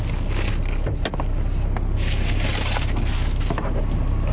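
Car engine idling with a steady low hum, heard from inside the cabin. A few clicks about a second in and near the end, and a spell of rustling, hissy noise around two to three seconds in, come from someone reaching across the seats toward the door.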